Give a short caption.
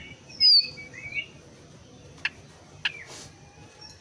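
A caged jongkangan coklat calling.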